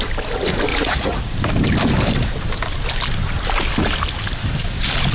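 Repeated knocks and clatter on an aluminium boat, with water splashing at the side, as a hooked zander is brought to the landing net. Wind rumbles on the microphone throughout.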